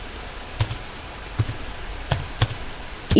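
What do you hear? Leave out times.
A few faint, irregularly spaced clicks from a computer mouse, made while trying to write on an on-screen slide.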